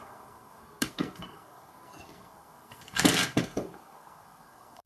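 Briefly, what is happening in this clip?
Black plastic pet bowl stand being handled and adjusted: irregular clicks and knocks of its plastic legs and fittings.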